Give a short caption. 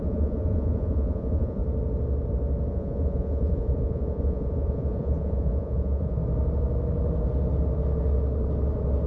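ÖBB diesel railcar's engine and running gear heard from inside the driver's cab: a steady, deep rumble with an even engine drone while the train runs along the line.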